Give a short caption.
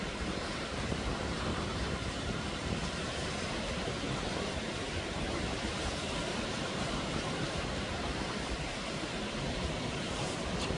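Small waves breaking and washing up on a sandy beach, a steady rushing noise, with wind buffeting the microphone.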